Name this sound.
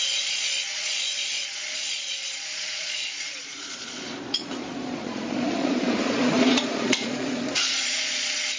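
angle grinder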